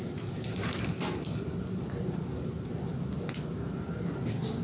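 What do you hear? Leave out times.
Night insects trilling: one continuous, even, high-pitched trill, with a few faint sharp clicks scattered through it.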